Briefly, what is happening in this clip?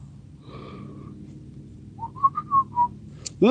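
A man whistles a brief run of about five short notes.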